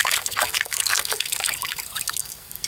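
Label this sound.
water splashing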